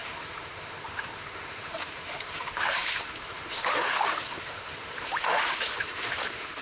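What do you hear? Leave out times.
Water sloshing and splashing in a shallow stream as someone wades and gropes in the water with their hands.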